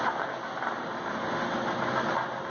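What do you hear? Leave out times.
Brokk remote-controlled demolition robot, an electric machine with a hydraulic drive, running under load as it crawls on its steel tracks over a concrete ledge, with irregular knocking and clattering.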